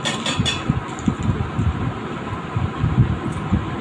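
A crisp golgappa (pani puri shell) crunching as it is bitten whole, a short crackly burst in the first second, then chewing with low irregular thumps over a steady background hiss.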